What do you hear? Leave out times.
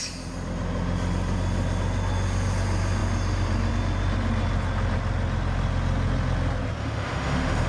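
A 1995 Volvo WIA semi tractor's 12.1-litre Volvo D12 diesel engine running steadily as the truck is driven slowly.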